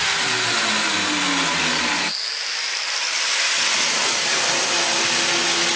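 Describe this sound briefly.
Plate (biscuit) joiner running and plunging slots into solid ash panels: its motor pitch dips each time the blade bites into the wood and climbs back as it is withdrawn, several times over.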